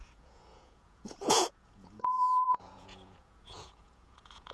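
A person's sharp vocal burst about one and a half seconds in, then a half-second censor bleep, a steady single 1 kHz tone dubbed over a swear word, followed by a few faint spoken sounds.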